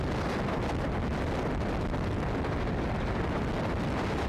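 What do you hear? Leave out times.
Steady wind buffeting on the microphone of a camera riding along a city road, over the rumble of engines and traffic.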